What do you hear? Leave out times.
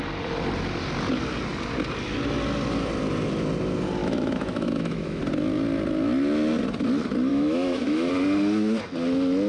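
A vehicle engine running hard under load, its pitch climbing and falling again and again as it revs, with a few brief drops in loudness.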